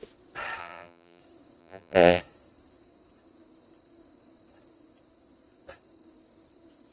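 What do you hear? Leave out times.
Short bursts of laughter and vocal sounds from riders on a voice chat.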